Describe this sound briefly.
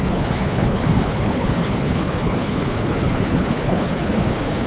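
Big ocean surf breaking: a steady, even rush of noise with no single crash standing out.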